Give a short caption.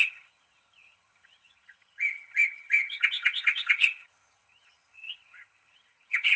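Birds calling.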